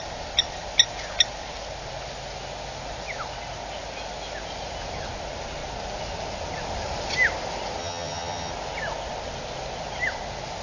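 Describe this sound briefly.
Wild birds calling.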